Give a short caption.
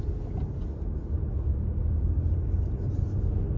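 Inside the cabin of a 2023 Honda Pilot driving on a snow-covered road: a steady low rumble of road and tire noise from Michelin X-Ice Snow SUV snow tires, with a few faint rattles from a dash phone mount.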